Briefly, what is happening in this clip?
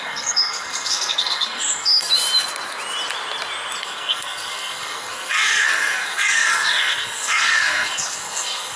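Outdoor birdsong: many small songbird chirps throughout.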